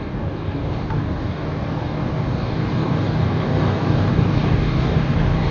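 Pickup truck's engine running as it backs slowly into a shop bay, growing gradually louder as it comes closer.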